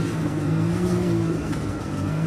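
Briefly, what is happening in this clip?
Off-road vehicles' engines revving up and down as they drive over sand dunes.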